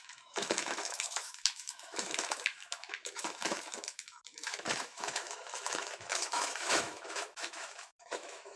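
A crinkly snack packet of crackers being handled and pulled open by hand, crackling and rustling, thinning out near the end.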